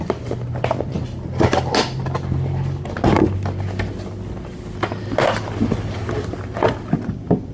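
Cardboard product box being opened and handled: scattered rustles, scrapes and sharp taps of cardboard packaging, loudest about three seconds in and again about five seconds in.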